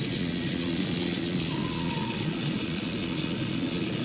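Water running steadily from a sink tap into the basin, turned on at the very start.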